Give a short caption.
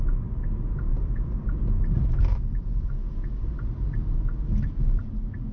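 Low road and drivetrain rumble inside the cabin of a Hyundai Kona Hybrid, with a faint, evenly spaced ticking of the turn signal for a right turn. A few sharp knocks cut through.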